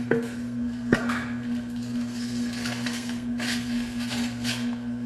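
Scattered crinkles and crunches of cookies being crushed by hand inside a bag, over a steady low hum.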